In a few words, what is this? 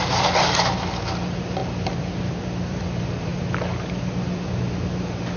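ice in cup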